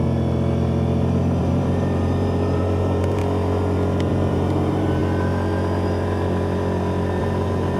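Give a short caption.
Yamaha Viking side-by-side's single-cylinder engine running under way, heard from inside the cab.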